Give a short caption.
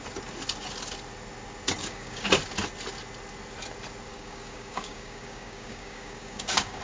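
Clatter of small hard objects being handled and knocked together, in irregular clusters of clicks and knocks, as someone rummages for a small power adapter.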